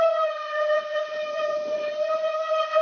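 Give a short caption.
Corded Chicago Electric (Harbor Freight) random-orbital DA sander with 80-grit paper running on a steel car door, stripping paint down to bare metal.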